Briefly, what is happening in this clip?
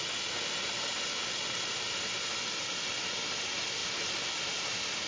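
1904 steam fire engine working at a pumping demonstration: a loud, steady hiss of steam and exhaust from its stack, with no break or rhythm.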